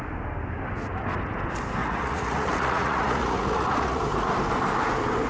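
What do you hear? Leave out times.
Street traffic noise.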